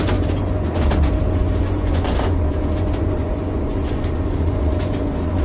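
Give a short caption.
Steady low drone of a 56-foot Carver Voyager motor yacht's engines running underway, heard inside the pilot house, with a few short knocks scattered through it.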